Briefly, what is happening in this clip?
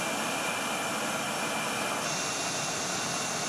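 F/A-18 Hornet jet engines running on the flight line: a steady rush with high turbine whine. The whine tones and balance change abruptly several times.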